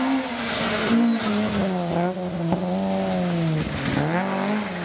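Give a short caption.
Rally car's engine at high revs as it comes through a wet gravel forest stage and passes.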